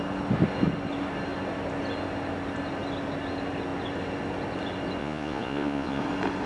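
Diesel freight locomotives, a Norfolk Southern unit leading and a Kansas City Southern unit trailing, running slowly with a steady engine drone that grows louder near the end as they draw closer. Two short thumps just under half a second in.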